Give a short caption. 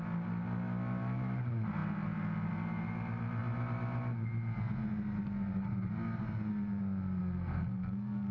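Pre-1982 racing motorcycle engine heard onboard at full race pace. The engine note rises and falls through the corners and climbs.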